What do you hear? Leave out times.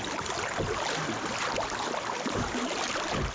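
Moving river water: a steady rushing hiss, with a few short sharp splashes or knocks.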